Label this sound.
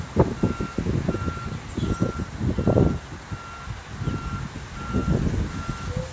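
reversing alarm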